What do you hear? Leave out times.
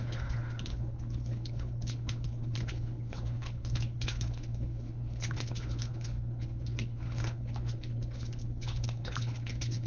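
Trading card pack wrappers crinkling and tearing as they are opened by hand, a run of sharp crackles.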